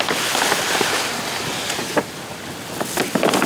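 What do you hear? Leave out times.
Large sheet of folded paper crackling and rustling as a human-sized paper boat is shuffled over grass toward the water.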